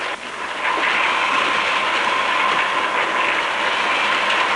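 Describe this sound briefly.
Drum concrete mixers running.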